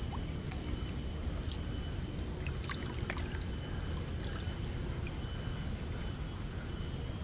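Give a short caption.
Steady low wind rumble on the microphone with small waves lapping, a thin steady high tone and a few faint scattered clicks.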